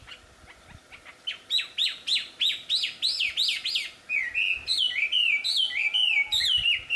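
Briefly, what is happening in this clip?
Chinese hwamei (wambi) singing loudly.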